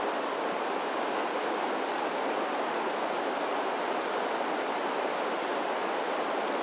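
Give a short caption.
Fast river current rushing and splashing over rocks in a whitewater riffle: a steady, even rush of water with no change throughout.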